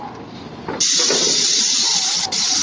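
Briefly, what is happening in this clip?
Paint spray gun hissing as it sprays roof paint, cutting off abruptly and restarting several times as the trigger is released and pulled again.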